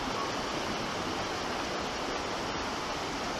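River water flowing: a steady, even rush with no distinct events.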